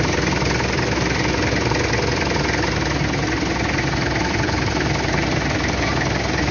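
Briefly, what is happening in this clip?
Toyota 2L four-cylinder diesel engine idling steadily, with no change in speed.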